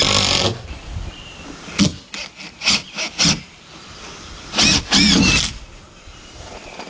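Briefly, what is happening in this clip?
Ryobi cordless drill/driver driving screws into wooden boards.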